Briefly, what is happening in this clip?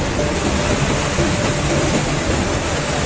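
Wheat flour mill machinery running: a loud, steady mechanical din with a steady hum and a high whine, from the pneumatic conveying system with its rows of rotary airlock valves under cyclones.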